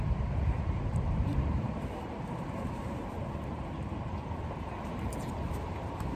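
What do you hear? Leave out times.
Outdoor background noise.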